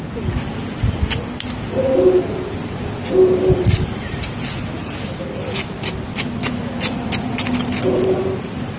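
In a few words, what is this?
dog claws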